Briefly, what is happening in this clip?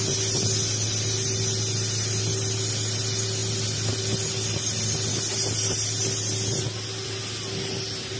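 TIG welding arc on duplex stainless steel pipe: a steady hiss over a constant low hum.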